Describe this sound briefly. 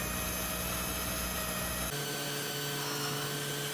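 Craftsman (Sherline) micro lathe running under power with a steady whine of several tones and a regular pulsing.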